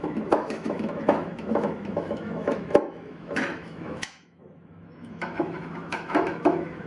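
Irregular clicks and knocks of a screwdriver and small metal parts against the metal frame of a vinyl cutting plotter, with a short pause about two-thirds of the way through.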